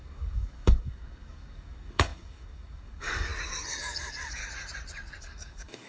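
Three sharp smacks, evenly spaced a little over a second apart, then a couple of seconds of soft breathy noise.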